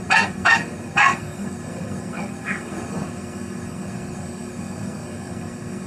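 A dog barking three times in quick succession, then two fainter, shorter calls, over a steady low hum.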